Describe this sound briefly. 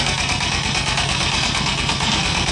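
Engine of a small portable water well drilling rig running steadily at a constant speed, a dense rapid pulsing without change.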